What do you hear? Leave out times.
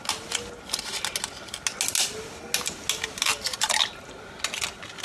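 Dry lasagna noodles being snapped by hand, a dozen or so sharp, dry cracks at uneven intervals.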